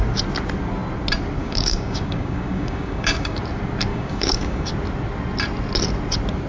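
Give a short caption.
Poker chips clicking against each other as a player fiddles with a stack.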